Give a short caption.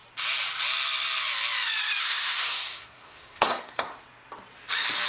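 Small cordless screwdriver spinning a deburring bit against the cut end of a 4130 chrome-moly steel tube, taking the burr off.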